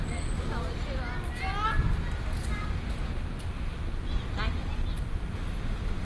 迪化公園, Datong Dist., Taipei City - in the Park
in the Park, Child, The plane flew through, Traffic sound